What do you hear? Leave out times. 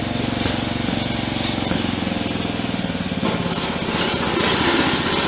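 Small garden-tractor engine of a 1963 Wheel Horse 633 running steadily.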